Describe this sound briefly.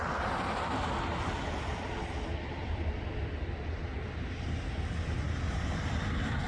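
Jet aircraft engine noise.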